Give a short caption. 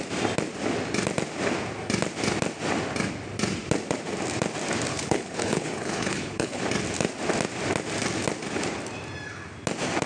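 Aerial fireworks bursting overhead.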